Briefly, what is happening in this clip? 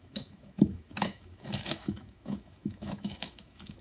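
Hands squishing, stretching and pulling apart blue slime full of small foam beads, giving irregular sticky crackles and tearing sounds.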